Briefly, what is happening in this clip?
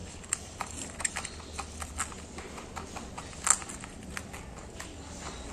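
Rabbit eating puffed rice from a stainless steel bowl: faint, irregular crisp crunches and clicks.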